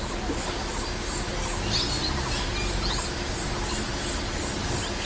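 Forest ambience: an insect pulsing steadily high up, about two or three beats a second, with a few short bird chirps about two seconds in and again near the end.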